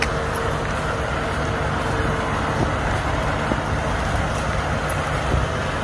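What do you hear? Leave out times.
Steady low rumble of idling diesel semi-trucks in a truck parking lot.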